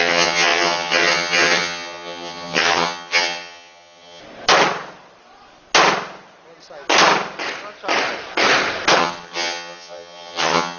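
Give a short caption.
Semi-automatic pistol fired in a fast string of about twenty shots, several in quick pairs.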